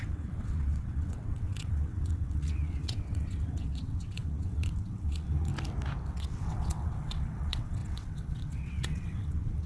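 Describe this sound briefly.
Domestic cat chewing and crunching on small prey.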